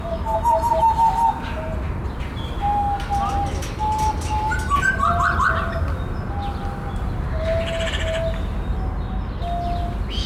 Grugapark, Virchowstr. 167 a, Essen, Deutschland - essen, gruga park, parrot aviary
Inside the Gruga Park at the birdcages. The sounds of parrots in their aviary plus the voice and bird sound imitation of a visitor.
Im Gruga Park an den Vogelkäfigen. Der Klang von Papageienstimmen in ihren Volieren und die Stimme eines Besuchers der Vogelstimmen nachahmt.
Projekt - Stadtklang//: Hörorte - topographic field recordings and social ambiences
Essen, Germany, 9 April 2014